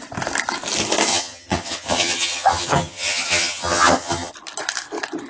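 Clear plastic shrink wrap being torn and pulled off a sealed trading-card box by gloved hands, crinkling irregularly throughout.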